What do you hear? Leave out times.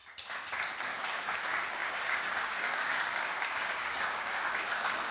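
Audience applauding.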